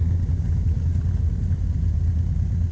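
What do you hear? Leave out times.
Kawasaki KVF 750 Brute Force quad's V-twin engine running at a steady low drone while crawling along a muddy trail, heard from on board.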